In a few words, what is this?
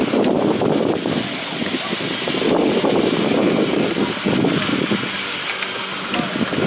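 toy tractor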